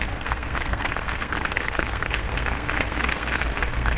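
Fast, uneven run of soft ticks from a computer mouse's scroll wheel being turned over a faint steady hum.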